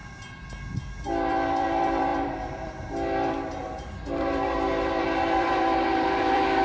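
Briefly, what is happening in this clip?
A CSX GE ES44AH diesel locomotive's multi-chime air horn sounds for the road crossing as the train approaches.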